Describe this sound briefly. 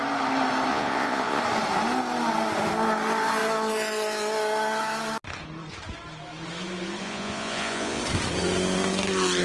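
Hill-climb race cars driven hard one after another, engines revving high, dropping in pitch at each gear change and climbing again.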